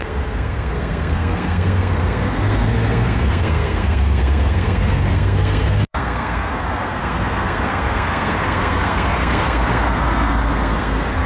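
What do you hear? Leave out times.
Outdoor vehicle and road traffic noise as a Bombardier Flexity 2 tram approaches, with low wind rumble on the microphone.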